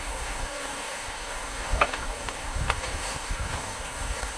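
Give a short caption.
A cluster of Asian honey bees (Apis cerana) buzzing steadily around their exposed comb. A couple of sharp clicks and an uneven low rumble sit underneath.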